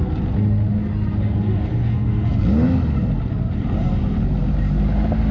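A 4x4 off-road vehicle's engine running steadily at low speed, with a brief rise in engine pitch near the middle.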